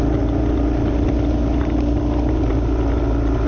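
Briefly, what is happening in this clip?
Royal Enfield motorcycle engine running steadily while riding along, heard from the bike itself.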